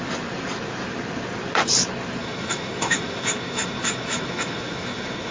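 Stampin' Blends alcohol marker scratching faintly across cardstock in short colouring strokes, about three a second. A single sharp click comes about two seconds in.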